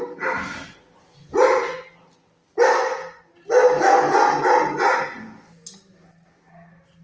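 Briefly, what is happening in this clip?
A dog barking in a kennel, in about ten loud bouts of barks with short pauses between them, over a faint steady low hum.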